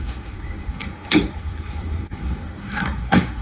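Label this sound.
handling noise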